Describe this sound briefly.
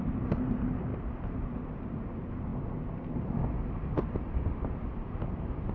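Steady road and wind noise of a car driving along, heard from inside the car.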